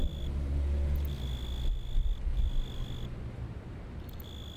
Mid-Town Belvedere, Baltimore, MD, 美国 - Barnes&Noble's Grasshopper
12 September 2016, 13:23